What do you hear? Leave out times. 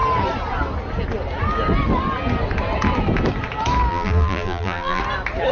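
Many voices at once from softball players and spectators calling and cheering, none clear as words, over a steady low rumble of wind on the microphone.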